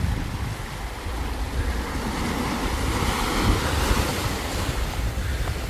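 Small sea waves washing over rocks at the water's edge, the wash swelling and fading about halfway through, with wind buffeting the microphone as a low rumble.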